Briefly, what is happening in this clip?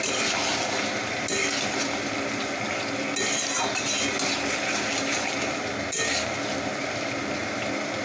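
Chicken and potato curry sizzling in a pan while a flat steel spatula stirs it, its edge scraping and clicking against the pan.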